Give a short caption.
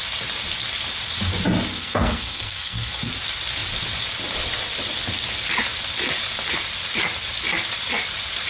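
Shrimp, garlic and cherry tomatoes sizzling in oil in a nonstick frying pan, a steady high hiss.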